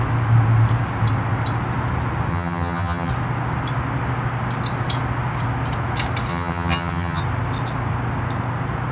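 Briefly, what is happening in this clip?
Small scattered metal clinks and ticks as a bolt, washer and nut are handled and threaded on at the engine's cylinder head mounting bracket.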